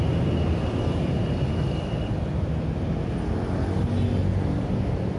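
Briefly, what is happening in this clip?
Busy city street traffic.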